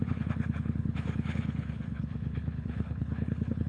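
2019 Triumph Street Scrambler's 900 cc parallel-twin engine running through an aftermarket Zard slip-on exhaust. It pulls at a steady low speed with an even beat, neither revving up nor dropping off.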